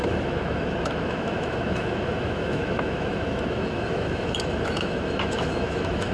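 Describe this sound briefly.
Steady car-cabin noise while driving: tyre and road rumble with the air conditioning blowing, and a few light clicks and taps scattered through it.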